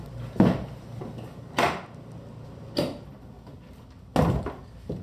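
Five knocks and bumps from a soft padded gun case being handled close up, about a second apart.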